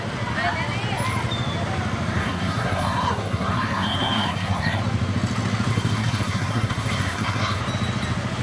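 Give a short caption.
Street noise: many voices talking over a steady low hum of vehicle engines.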